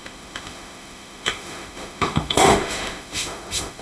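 A few faint clicks and light knocks from a cabinet scraper being handled as its blade is cinched down, the loudest knock about two and a half seconds in.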